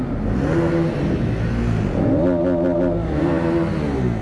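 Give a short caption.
Motorcycle engine revved several times, its pitch rising and falling with each rev.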